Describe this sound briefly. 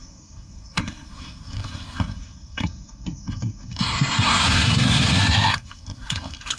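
Milwaukee cordless driver spinning out the screws of an outdoor outlet cover: three short runs of a steady motor whine.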